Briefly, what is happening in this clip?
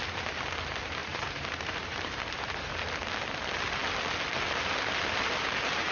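Snowstorm precipitation pattering on the canvas of a tent.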